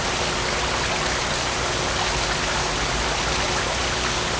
Walking Holme Holme Mill
The river as it passes the mill.